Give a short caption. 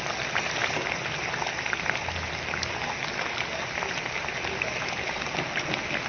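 Flour-battered banana slices deep-frying in hot oil.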